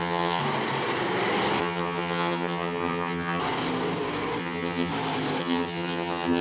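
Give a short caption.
Engines of dirt-track stock cars racing around the oval: loud and continuous, their pitch stepping up and down as the drivers get on and off the throttle.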